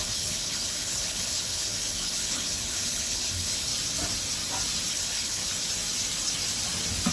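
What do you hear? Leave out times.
Sliced onions and vegetables sizzling steadily in a frying pan over a gas flame, with a few light clicks of a utensil against the pan.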